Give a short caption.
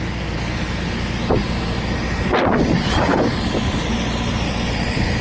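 Steady low hum of an idling motor vehicle engine.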